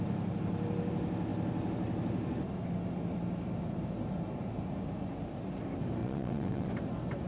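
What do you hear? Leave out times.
Automatic semi truck cruising, heard from inside the cab: a steady engine hum and road noise, the hum shifting in pitch a few times.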